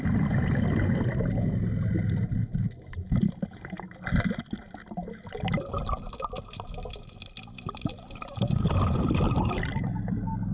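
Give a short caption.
Scuba diver breathing through a regulator underwater.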